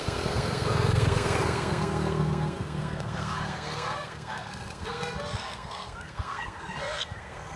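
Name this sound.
goose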